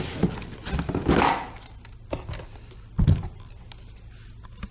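Handling noise as a plastic toy RC buggy and its transmitter are taken out of a cardboard box: rustling and light knocks of cardboard and plastic, then a single thud about three seconds in as the car is set down on the table.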